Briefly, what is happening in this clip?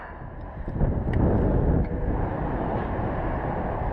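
A hammer striking steel tower hardware.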